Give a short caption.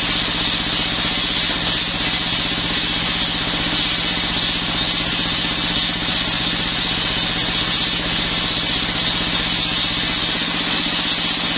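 Stationary diesel engine running steadily, driving a circular table-saw blade that rips through a coconut-wood board with a loud high hiss.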